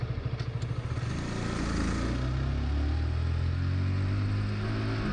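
Motorcycle engine running under way, heard from on the bike: a quick, even throbbing at first, then a steadier note that climbs slowly in pitch as the bike accelerates.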